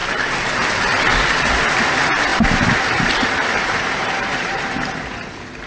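Audience applauding steadily, dying away near the end, with one sharp thump partway through.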